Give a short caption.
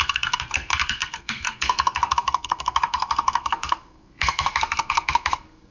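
Typing on a hot-swap Keychron K4 V2 mechanical keyboard built with Glorious Panda tactile switches lubed with Tribosys 3203, foam inside the case and PBT keycaps.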